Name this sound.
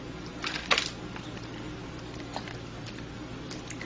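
chopsticks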